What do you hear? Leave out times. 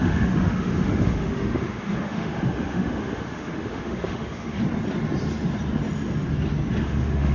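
Avanti West Coast Class 221 Super Voyager diesel multiple unit passing slowly and close by, its underfloor diesel engines running with a steady low drone over the rumble of the wheels on the track.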